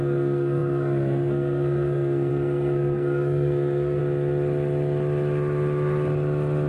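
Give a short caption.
Motorboat engine running steadily at speed while towing a banana boat.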